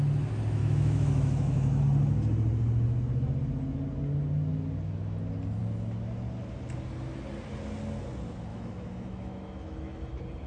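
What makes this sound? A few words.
car engine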